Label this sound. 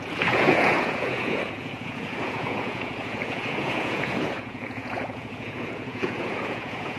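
waves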